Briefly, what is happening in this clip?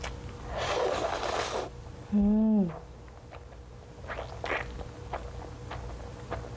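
Chapaguri black-bean instant noodles being slurped off chopsticks in about four short, noisy sucking bursts.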